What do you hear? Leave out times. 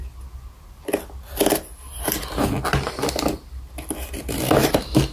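A hobby knife slicing through the tape seals on a cardboard model-kit box: a series of short cuts and scrapes against the card.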